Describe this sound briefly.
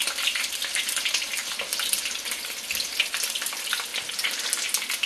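Flour-coated chicken frying in a pan: a steady sizzle full of dense crackles and pops.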